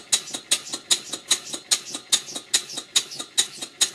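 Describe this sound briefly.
Stuart Models 5A model steam engine running on compressed air, its exhaust giving a quick, even beat of sharp puffs. It starts up suddenly and the beat slows gradually over the run.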